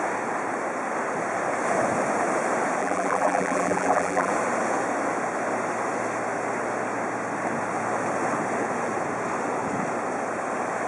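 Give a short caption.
Ocean surf breaking and washing in foam over a limestone rock shelf.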